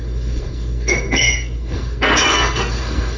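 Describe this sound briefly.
Painting supplies being handled at the work surface, hard items clinking.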